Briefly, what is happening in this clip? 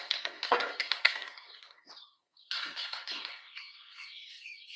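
Aerosol spray can of primer being shaken hard, its mixing ball rattling rapidly.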